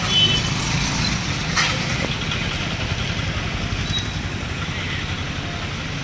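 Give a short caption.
A motor vehicle's engine runs.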